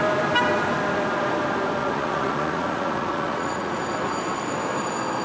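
Fire engine air horn blowing a held chord of steady tones over city traffic noise, the chord slowly dropping in pitch and fading as the engine moves away.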